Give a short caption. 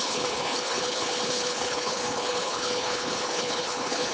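Carpet cleaner's suction motor running steadily with a constant whine while its hand tool wets the rug.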